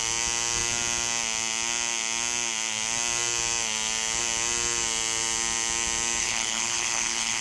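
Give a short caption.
A 1960 M.E. Heron 1cc two-stroke model diesel engine running steadily under load, swinging an 8x6 Keilkraft propeller.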